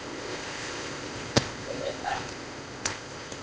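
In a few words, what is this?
volleyball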